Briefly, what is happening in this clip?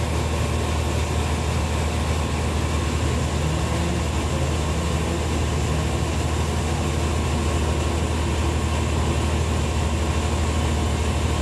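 Large band sawmill's engine running steadily at idle, not cutting, with a loud low hum and a constant mechanical drone.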